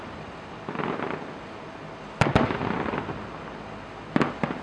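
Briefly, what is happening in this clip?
Aerial firework shells bursting in a display.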